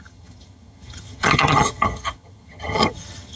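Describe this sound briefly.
Small craft scissors snipping ribbon in short, separate cuts, with the rustle of the ribbon being handled.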